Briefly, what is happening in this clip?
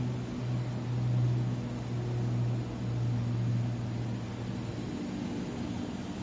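Steady low machinery hum with a high hiss over it.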